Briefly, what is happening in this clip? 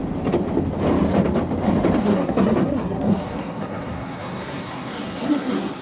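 Old bus heard from inside the cabin, rattling and clattering with repeated knocks over its engine.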